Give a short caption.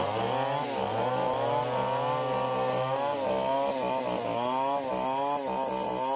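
Stihl 070 two-stroke chainsaw at full throttle, ripping lengthwise along an acacia log to mill a plank freehand.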